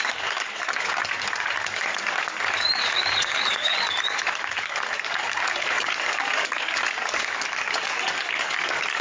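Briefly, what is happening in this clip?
Theatre audience applauding steadily at the curtain call, a dense crowd of hand claps.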